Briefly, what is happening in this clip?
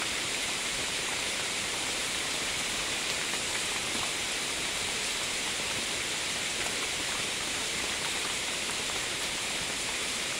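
Steady rain falling, an even hiss that holds at one level, with no thunder.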